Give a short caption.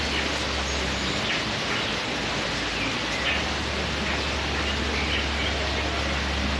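Small birds chirping and calling again and again over a steady outdoor background hiss.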